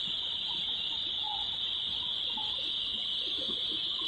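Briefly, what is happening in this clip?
A steady, loud high-pitched hiss that does not change.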